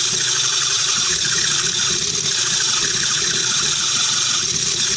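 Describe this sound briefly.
Cison L4-175 model flathead four-cylinder engine cranking on its electric starter, trying to fire but not catching.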